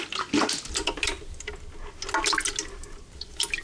Sound effects > Objects / House appliances
Water sloshing about in a plastic watering can. Recorded with Rode NTG 5.